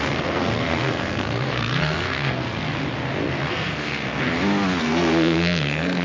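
Several motocross motorcycle engines on the track, revving up and down as the bikes accelerate and back off. Their pitches rise and fall over one another.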